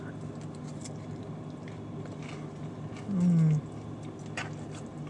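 Close-miked chewing of a forkful of grilled chicken and lettuce, with small wet, clicking mouth sounds, and two short falling hums of enjoyment, about halfway through and near the end.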